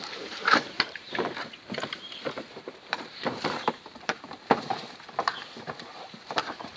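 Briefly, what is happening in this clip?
Presa Canario puppies moving about on dry grass: light, irregular rustling and tapping.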